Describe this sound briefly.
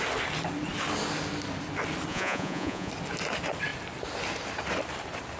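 Steel shovel blade scraping sticky wet clay off the sole of a boot.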